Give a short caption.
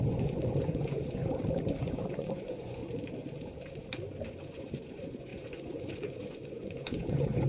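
Scuba diver's regulator breathing underwater: four long rushing, gurgling bursts of exhaled bubbles, with quieter stretches between for the inhalations.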